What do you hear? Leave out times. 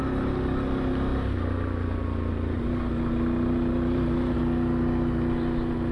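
ATV engine running steadily under way, its note rising and falling with speed.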